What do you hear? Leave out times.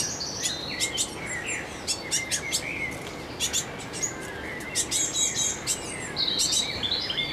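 Fledgling great tit begging for food.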